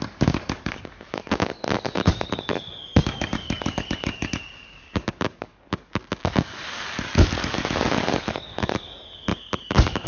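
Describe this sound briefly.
A ground-fired multi-shot consumer firework barrage going off without pause: a rapid string of launch thumps and sharp bangs of bursting shells, with crackling between them.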